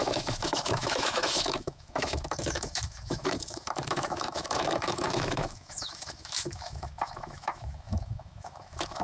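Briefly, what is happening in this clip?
Plastic interior trim panel of a Honda Fit being handled and pressed back into place.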